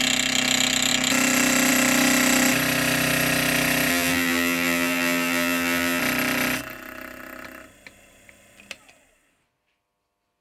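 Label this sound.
sanding and milling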